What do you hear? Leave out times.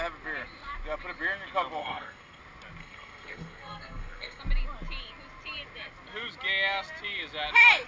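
Indistinct voices of people in the river talking and calling out.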